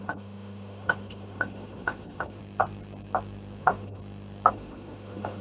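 Stylus tip tapping on an interactive writing screen while a formula is handwritten: about a dozen faint, short ticks at irregular intervals of roughly half a second, over a faint low hum.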